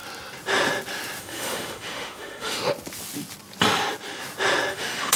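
A man panting and gasping hard in loud breathy bursts, winded from a fistfight.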